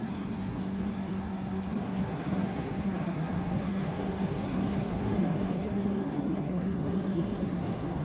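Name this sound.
subway train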